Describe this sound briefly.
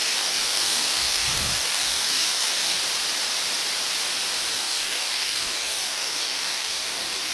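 A steady hiss with no tone in it, strongest in the high range.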